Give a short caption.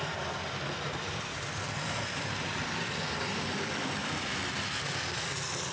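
Mainline 00-gauge model train running on the layout track.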